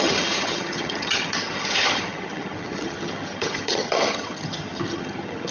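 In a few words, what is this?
metal tongs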